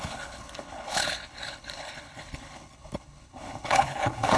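Cardboard trading-card box being opened and handled by hand: soft scraping and rubbing, then a few louder knocks and rustles near the end as the plastic graded-card slab comes out.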